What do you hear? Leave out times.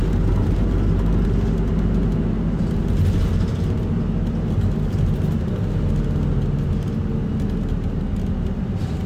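Route bus engine pulling away.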